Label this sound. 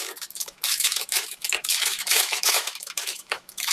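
foil wrapper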